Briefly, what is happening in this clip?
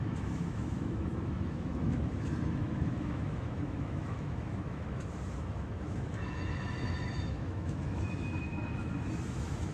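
Freight train cars rolling past with a steady low rumble of wheels on rail.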